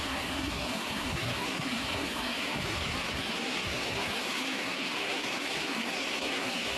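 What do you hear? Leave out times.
Shallow river water running and gurgling over rocks in a steady rush.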